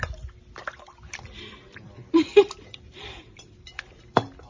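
A puppy pawing and splashing water in a glass bowl: short sloshes and splashes, with sharp clicks of paws against the glass and one louder knock near the end.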